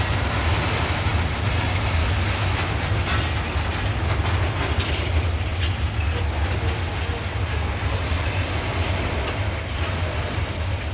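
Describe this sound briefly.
A train rolling past.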